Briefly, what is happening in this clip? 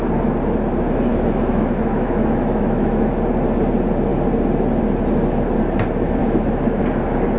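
Double-decker bus's diesel engine idling while the bus stands still, heard from inside on the upper deck: a steady drone.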